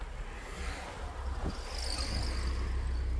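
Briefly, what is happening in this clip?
1989 Marlin Roadster driving with the top down.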